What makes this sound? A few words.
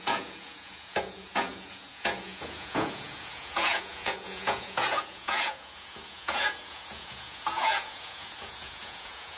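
spatula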